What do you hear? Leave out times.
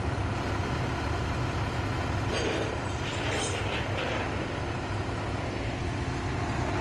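Heavy-truck diesel engines idling with a steady low rumble and hum.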